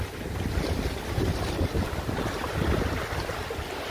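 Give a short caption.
Wind buffeting the microphone over waves washing against rocks, a steady rushing noise.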